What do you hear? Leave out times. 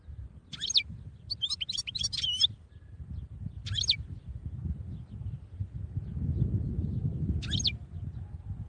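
A small songbird chirping.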